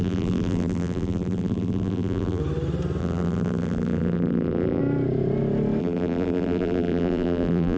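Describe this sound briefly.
Stock Kawasaki Ninja 400 parallel-twin engine accelerating hard through the gears, its pitch climbing and dropping back at each of several upshifts before settling into a steadier high run.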